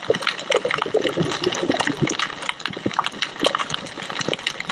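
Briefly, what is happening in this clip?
Coral reef heard underwater: a dense, irregular crackle of snapping shrimp clicks.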